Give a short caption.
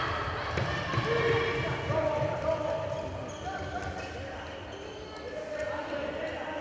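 Indoor handball game sound echoing in a large hall: a handball bouncing on the court and players and spectators shouting.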